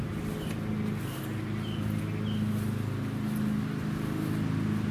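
Steady low mechanical hum with a few overtones, from a motor or engine running close by, swelling slightly in and out. A few faint short chirps sound about one and two seconds in.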